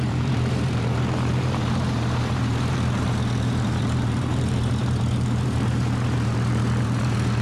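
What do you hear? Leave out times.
A Hawker Hurricane Mk.I's Rolls-Royce Merlin III V12 engine running at low power as the fighter rolls and taxis on the ground, a steady deep propeller drone.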